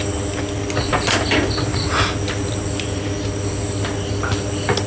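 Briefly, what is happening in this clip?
Crabs being cleaned by hand: shells cracking and snapping as the top shells are prised off and the bodies broken apart, in irregular sharp clicks.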